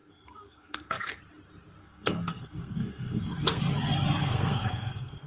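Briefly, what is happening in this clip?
Plastic oil can being opened by hand: a few sharp clicks of the cap.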